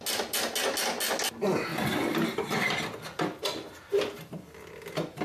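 Quick, rapid clicking of a ratchet wrench, followed by irregular knocks and metal rattles of hand tools, as a bracket is unbolted and worked out of a car's engine-bay ECU cubby.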